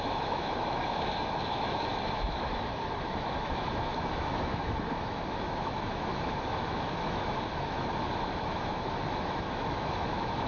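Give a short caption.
Loud, steady rush of fast river rapids close around the microphone, the current breaking around a wader's legs and landing net.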